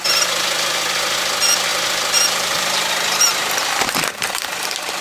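Car engine idling next to the tyre, with a few sharp crackling snaps nearly four seconds in.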